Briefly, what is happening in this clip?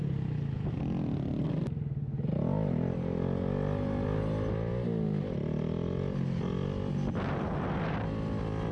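Motorcycle engines being ridden under way, their pitch climbing and falling again and again as the throttle is worked through the gears.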